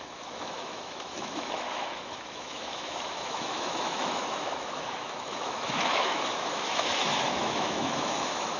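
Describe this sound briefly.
Sea waves breaking one after another on a pebble beach, surging and washing back over the stones.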